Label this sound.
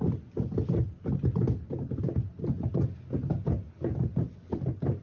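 knocking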